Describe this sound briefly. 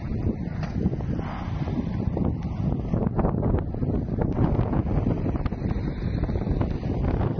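Wind buffeting the microphone: a loud, rough, uneven rumble throughout.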